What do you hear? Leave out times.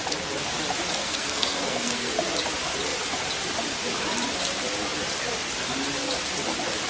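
Steady rain falling, with many separate drops ticking on nearby surfaces.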